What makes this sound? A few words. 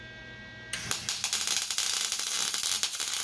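MIG welder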